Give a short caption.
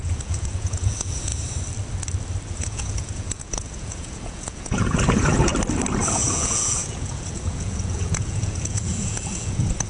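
Scuba diver breathing underwater through a regulator.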